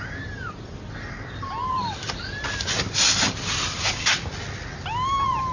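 Small kittens mewing in short, high cries that rise and fall, repeated, with several overlapping near the end. A burst of loud rustling and scuffing noise comes in the middle.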